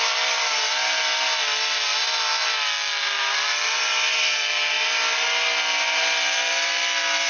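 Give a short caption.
V8 engine of a hot-rod pulling tractor running at high revs under load as it drags the weight-transfer sled.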